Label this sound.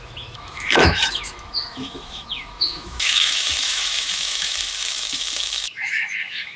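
birds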